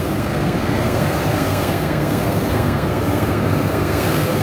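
Steady running din of industrial sewing machines: a low hum under a dense, fast rattle, with no break.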